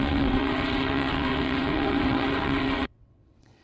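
Union Pacific Big Boy 4014 steam locomotive's whistle blowing one long, steady chord of several tones over a loud rushing noise. It cuts off abruptly about three seconds in.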